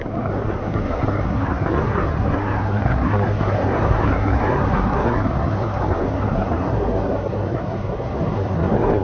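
Wind buffeting the microphone of a motorboat under way, over the steady low hum of its engine and the rush of water past the hull. The noise eases a little near the end.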